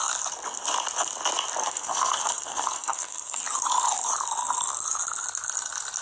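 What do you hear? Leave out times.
Close-up crunching and chewing of a giant crispy rice treat: dense crackly bites and chews, one after another.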